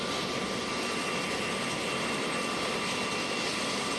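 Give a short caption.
UH-60 Black Hawk helicopter running, a steady turbine whine over the rotor and engine noise.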